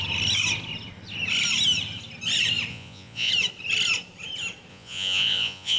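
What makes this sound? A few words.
engine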